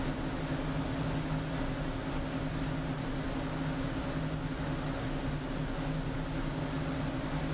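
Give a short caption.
Steady, loud drone of a francium physics lab's running equipment: a constant machine hum with two low steady tones under an even hiss.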